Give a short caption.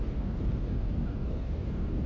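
Steady rushing noise of fast-flowing river current mixed with wind buffeting the microphone, heaviest in the low end and unchanging throughout.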